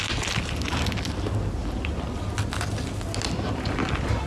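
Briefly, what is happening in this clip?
A bite into a tortilla wrap filled with lettuce and spinach.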